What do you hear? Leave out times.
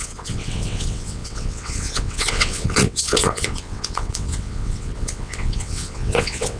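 Trading cards being handled and sorted: soft rustles and scattered light clicks and taps as cards are shuffled between the hands and set down on a wooden table.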